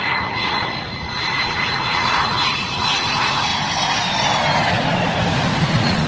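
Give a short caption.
Jet airliner coming in to land: a steady high engine whine over a rushing roar that grows louder.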